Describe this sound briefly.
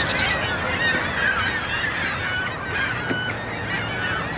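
Geese honking continuously, many calls overlapping.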